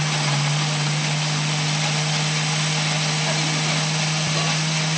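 Electric countertop jar blender running at one steady speed with a loud motor hum and whirring, blending tomatoes with garlic and chilli into a smooth purée.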